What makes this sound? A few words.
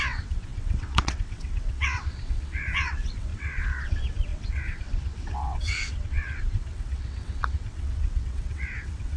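crow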